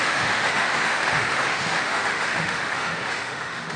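Audience applauding, dense clapping that fades away over the last second or two.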